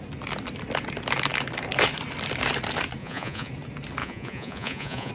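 Packaging crinkling and rustling as it is handled, a dense run of crackles that is busiest in the middle and thins out about three and a half seconds in.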